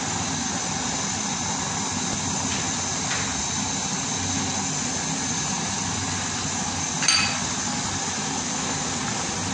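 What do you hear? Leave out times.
Pot of aash soup boiling hard, a steady bubbling hiss, with a few sharp clinks of metal on the pot.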